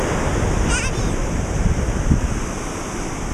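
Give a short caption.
Wind buffeting the microphone with a low rumble, over a steady rush of ocean surf.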